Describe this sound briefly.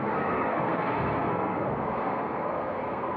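Ice hockey game noise in an indoor rink: skates and sticks on the ice and a murmur from the stands, all blended into a steady wash.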